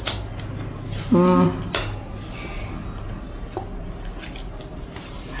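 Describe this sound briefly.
Oracle cards being dealt and laid down on a wooden table: scattered light clicks and slaps of card stock.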